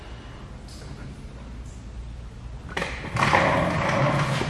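A hissing, rustling noise with a few light knocks, starting about three seconds in, from hands-on work with wet paint protection film on a steel truck bumper.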